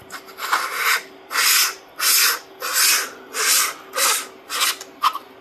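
Hand screwing a threaded metal adapter stack onto an astronomy camera body, turned in short repeated strokes: about eight dry rasping rubs of hand on knurled metal and threads, a little over one a second, until it sits snug.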